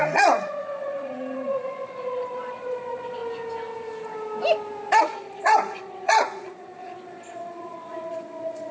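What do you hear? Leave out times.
Tornado warning siren sounding a steady tone while American bulldogs howl along in wavering howls.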